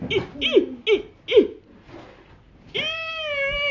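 A high-pitched human voice laughing in a few short bursts, then about a second in near the end a long, held high-pitched vocal cry that drops in pitch as it ends.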